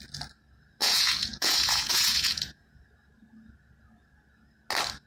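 Fingers scraping and picking through small beads on a paper plate: a crackling rustle lasting under two seconds, then a single light click near the end.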